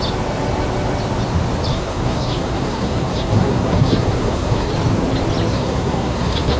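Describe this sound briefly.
Small birds chirping in short, scattered calls over a steady low background hum.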